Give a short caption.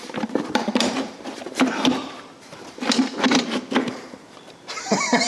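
Plastic clutch cover on an ATV being worked loose and pulled off by hand: a run of knocks and clatters.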